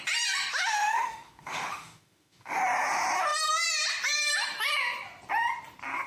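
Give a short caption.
A puppy yipping and whining in a string of short, high calls that bend in pitch.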